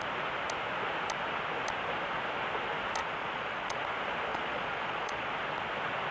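Computer mouse clicking about eight times at irregular intervals, each a short sharp click, over a steady microphone hiss.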